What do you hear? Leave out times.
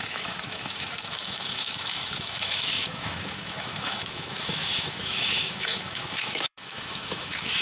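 Egg frying in a small frying pan over a wood fire, a faint steady sizzle.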